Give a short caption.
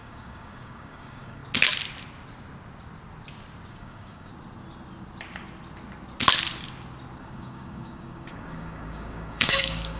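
Beeman R-7 spring-piston air rifle shots and pellets striking a steel spinner target.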